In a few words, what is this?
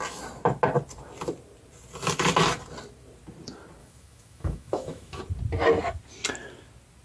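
knife chopping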